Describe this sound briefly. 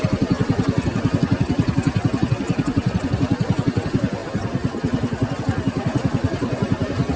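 Small vehicle engine running steadily while driving along a rough dirt road, with a rapid, even pulsing beat.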